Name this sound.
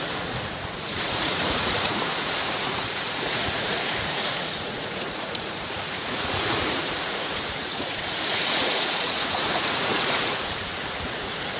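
waves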